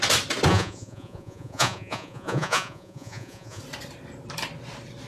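Stamping tools and cardstock being handled on a craft table: a run of short clicks, taps and paper rustles, with one heavier knock about half a second in and a few scattered taps after.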